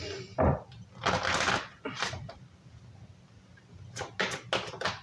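Card decks being handled on a table: a sharp knock about a second in, a short rustle of cards, then a quick run of sharp taps near the end.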